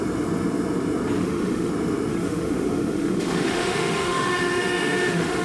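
Steady low rush of a gas forge and a running hydraulic press. About three and a half seconds in, the 16-ton hydraulic press begins squeezing the glowing billet, and a steady whine of several tones sets in: the first set of the forge weld on a go-mai knife billet.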